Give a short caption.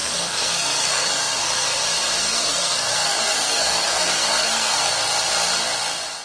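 Combination belt sander's motor and sanding belt running steadily with a low hum and a high hiss, while the knife's steel pommel is held to the belt.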